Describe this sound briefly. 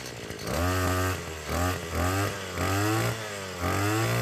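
Robin NB262 brush cutter's 26 cc two-stroke engine catches on a single pull of the recoil starter and idles steadily.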